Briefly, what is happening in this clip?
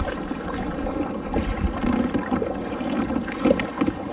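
Water splashing and lapping around a sit-on-top kayak under paddle, as the paddle blades dip and small waves slap the hull.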